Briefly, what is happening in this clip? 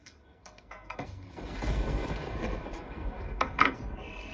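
Rumbling, rustling handling noise from clothing brushing against the phone microphone while folding furniture is set up.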